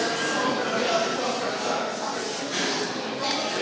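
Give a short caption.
Plates on a loaded barbell clinking as it is pulled from the floor and caught in a clean, under background voices of onlookers.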